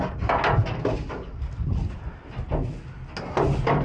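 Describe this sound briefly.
Metal gates and spring latches of a livestock trailer clanking and rattling as they are unlatched and slid open by hand, a run of knocks and scrapes one after another.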